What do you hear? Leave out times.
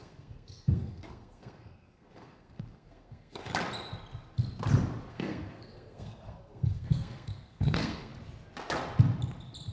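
Squash rally: the ball is struck by rackets and rebounds off the walls and glass of the court. It makes a string of sharp, irregular knocks, some echoing briefly in the hall.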